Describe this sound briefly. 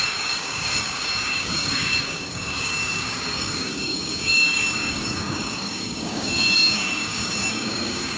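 X-47B drone's turbofan engine spooling down on the carrier deck.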